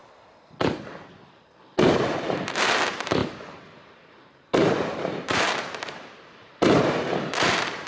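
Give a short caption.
44-shot 500-gram consumer firework cake firing its breaks and go-getters.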